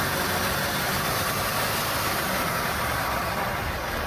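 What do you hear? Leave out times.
Cummins 5.9-litre inline-six turbodiesel running steadily, heard up close under the open hood.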